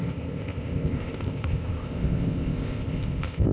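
Wind buffeting the microphone and the dog scooter's tyres rolling over a gravel road at speed, a steady rushing noise with a louder gust near the end.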